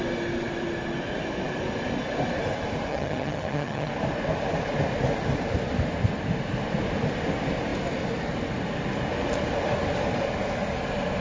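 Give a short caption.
ÖBB night-train passenger coaches rolling steadily past a station platform, wheels on rail.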